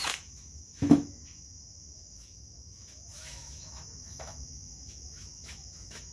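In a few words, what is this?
cordless drill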